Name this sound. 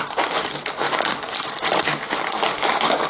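paper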